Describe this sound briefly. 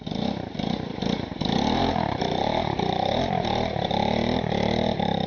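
Snorkeled Coolster 110 pit bike's single-cylinder four-stroke engine revving under load as it is ridden through mud and shallow water.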